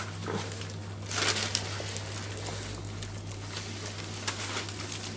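Flat-coated retriever puppy worrying an octopus toy: scattered clicks and scuffles of mouthing and paws, with a louder rustling burst about one and a half seconds in, over a steady low hum.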